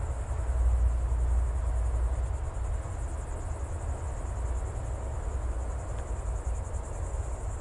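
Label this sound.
insects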